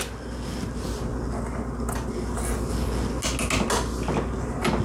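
Light metallic clicks of a brass cartridge case being fitted into and pulled from a Lee Ram Prime die on a single-stage reloading press while primers are seated, with a quick cluster of clicks about three and a half seconds in.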